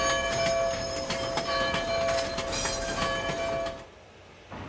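Steam locomotive arriving: a steady two-note squeal over rapid metallic clanking and hiss, which stops abruptly about three and a half seconds in. A short burst of noise follows, quieter.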